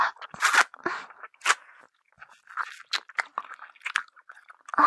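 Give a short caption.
Close-miked ASMR mouth sounds: irregular wet licking and smacking noises.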